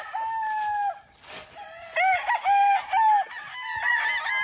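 Kelso gamecocks crowing, several calls overlapping and following one another, with a louder run of crows about two seconds in.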